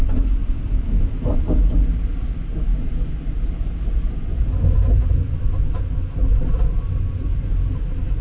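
Steady low rumble of a KTX-EUM high-speed electric train running at speed, heard from inside its toilet compartment, with a few faint knocks.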